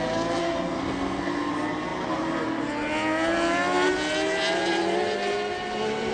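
Several racing motorcycle engines accelerating past together, their overlapping pitches climbing steadily.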